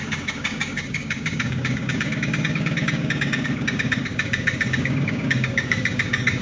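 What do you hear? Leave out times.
Ford 6.4 L Powerstroke V8 turbodiesel of a 2009 F-250 Super Duty running at low speed as the truck creeps along, with a rapid, even ticking over the engine note. The owner blames the ticking on a misfire; it sounds almost like an exhaust leak.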